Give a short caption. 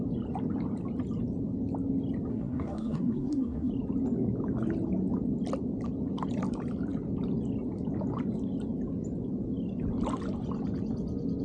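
Double-bladed kayak paddle strokes.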